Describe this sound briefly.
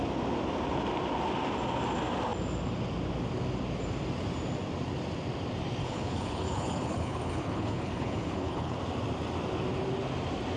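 Street traffic with a large vehicle passing close by.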